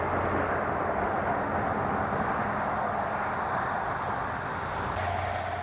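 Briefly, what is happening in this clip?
Diesel-hauled freight train passing.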